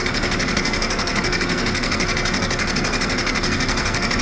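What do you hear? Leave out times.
Milling machine running steadily, its spindle turning a boring head on slow power feed as it takes a light finishing cut of a tenth of a millimetre in brass.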